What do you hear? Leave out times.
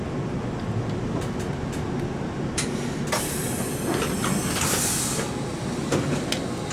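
City bus heard from inside, its engine running with a steady low rumble as it moves slowly.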